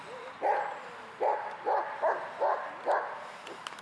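A dog barking six times in quick succession, short sharp barks about half a second apart, after a brief faint whine.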